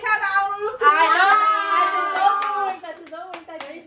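Excited, drawn-out voices, then a quick run of about five or six hand claps in the last second.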